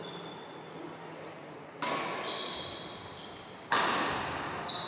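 Badminton racket strikes on a shuttlecock, two sharp hits about two seconds apart that echo in a large hall, followed by two smaller hits near the end, with high squeaks of shoes on the wooden court.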